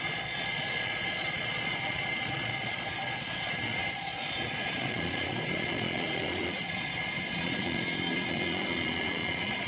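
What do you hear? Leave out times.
Petrol-engined walk-behind concrete floor saw running steadily, its water-fed blade wet-cutting into a concrete floor.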